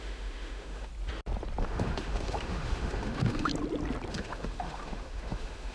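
Water sloshing and gurgling around an inflatable float tube as the angler kicks along with swim fins, with small splashes and one sudden knock a little past halfway.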